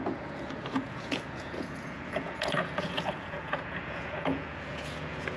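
Irregular knocks, clicks and rattles of an old wooden barn door and its latch being handled, with footsteps on the barn floor. The loudest knocks come just after the start, around two and a half seconds in and near the end.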